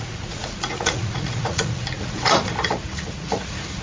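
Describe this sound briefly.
Towel rubbing a small wet dog's coat dry.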